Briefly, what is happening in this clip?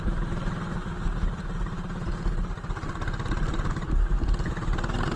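Go-kart engine at racing speed, heard from on board with wind and road noise. Its pitch rises as the kart accelerates and drops sharply when it lifts for corners.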